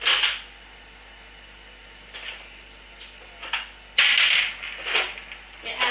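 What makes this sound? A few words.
toy dart blaster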